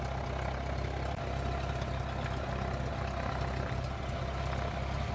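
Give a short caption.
Small high-wing airplane's piston engine running steadily at low taxi power, heard from inside the cabin.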